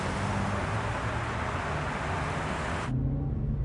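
A Maserati saloon driving on a road: a steady low engine hum under a loud rush of tyre and road noise. About two and a half seconds in, the rush cuts off suddenly, leaving only the low engine hum as heard inside the cabin.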